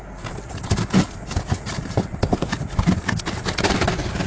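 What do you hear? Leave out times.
Hands working with filter fleece, scissors and a foil bag of activated charcoal pellets: scissors snipping, the bag crinkling and the pellets rattling, with scattered clicks and knocks on the worktop.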